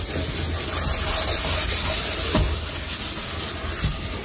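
Dish sponge scrubbing scouring powder over a porcelain sink: a steady rough rubbing, with a couple of light knocks about two and a half and four seconds in.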